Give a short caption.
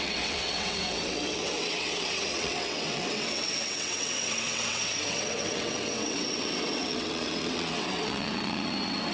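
Sanitaire SC679 upright vacuum cleaner running on carpet: a steady, loud motor whine.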